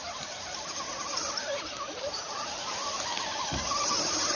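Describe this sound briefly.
Electric motors and gear drivetrains of two Axial SCX10 RC crawlers with Holmes Hobbies motors whining as they crawl.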